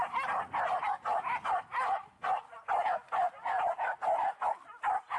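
Hunting dogs barking and yipping in a rapid, unbroken run of short, high barks, about three a second.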